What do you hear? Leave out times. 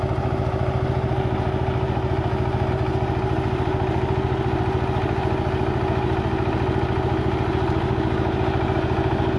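Small engine of a walk-behind mini harvester running steadily as it cuts standing crop, a constant droning engine note that holds at one pitch.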